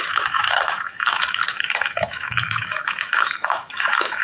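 Several small dogs crunching dry kibble from a shared bowl: a dense, irregular run of crisp crunches and clicks of chewing.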